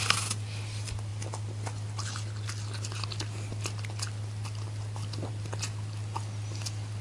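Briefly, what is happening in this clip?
Border Terrier biting and chewing a whole raw apple: irregular bursts of crunching between smaller chewing clicks.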